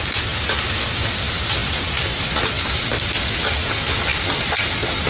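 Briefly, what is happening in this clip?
Spam and egg fried rice sizzling steadily in hot pans, with scattered light clicks of utensils against the pans and dish.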